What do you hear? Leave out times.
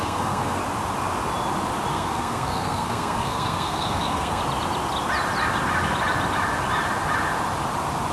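Outdoor garden ambience.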